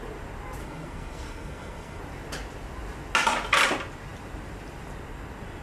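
Two quick clattering knocks of kitchenware, about three and a half seconds in, over a faint steady hiss from a pot of broth boiling on a gas hob.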